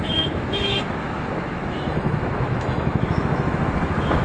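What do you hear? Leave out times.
City road traffic heard from a moving bicycle: motorcycle and car engines running close by.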